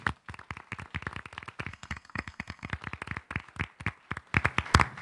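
A small room of people applauding, a scatter of separate hand claps that thins out and stops shortly before the end.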